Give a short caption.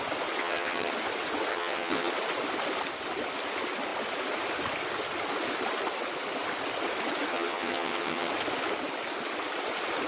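Steady rushing of flowing stream water: an even, unbroken wash of sound that holds the same level throughout.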